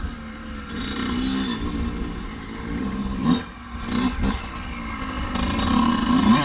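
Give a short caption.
Dirt bike engine revving up and down as the rider goes at a log to hop it.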